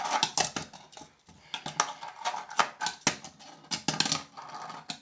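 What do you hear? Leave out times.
29 mm Tech Deck fingerboard being ridden on a countertop and over a plastic sign obstacle: irregular sharp clacks of the board and trucks hitting the surface, with short scrapes of the metal trucks grinding along the obstacle's edge.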